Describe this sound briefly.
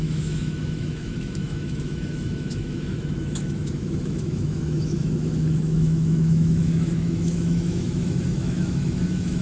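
Airliner engines running steadily while the aircraft taxis, heard inside the cabin as a low, even drone with a steady hum.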